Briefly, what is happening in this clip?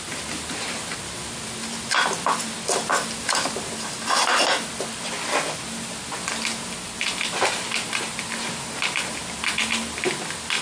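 Light, irregular clicks and clacks of plastic lids and pieces on a wooden treat-puzzle board as a rat noses and pushes them to get at food pellets, with a few louder knocks.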